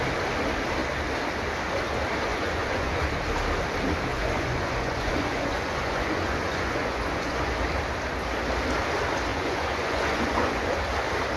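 The Brandenberger Ache, a shallow alpine river, flowing over gravel and cobbles: a steady, even rushing of water.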